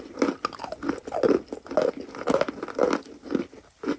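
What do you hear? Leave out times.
Close-up crunching and chewing of a chalk block coated in a wet paste.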